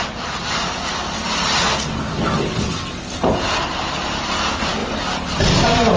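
A straight-edge scraped across fresh, rough cement plaster on a block wall: a continuous gritty rubbing, with a single sharp knock about three seconds in.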